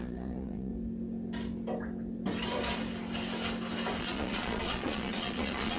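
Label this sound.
spoon stirring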